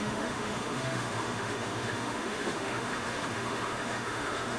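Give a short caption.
Water running and trickling through a saltwater aquarium's circulation, heard as a steady wash of moving water over a constant low hum.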